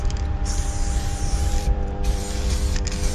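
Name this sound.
spray paint can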